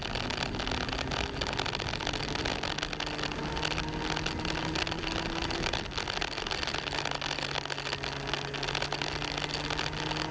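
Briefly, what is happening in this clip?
Racing kart engine heard onboard at full race pace.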